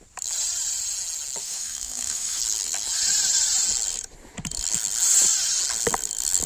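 Fishing line hissing off the spool of a carp spinning reel as a hooked carp runs hard, stripping line. The hiss comes in two long runs with a short break about four seconds in, with a few handling knocks near the end.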